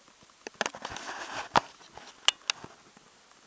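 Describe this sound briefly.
Handling noise from a hand holding and turning a small metal badge close to the microphone.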